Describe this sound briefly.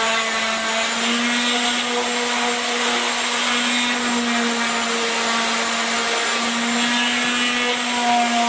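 Electric palm sander running steadily on pine boards: a steady motor hum with the hiss of the sanding pad on the wood.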